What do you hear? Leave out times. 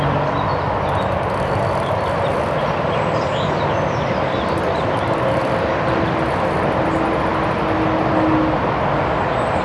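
Steady road traffic noise, an even rushing hum, with scattered faint bird chirps over it.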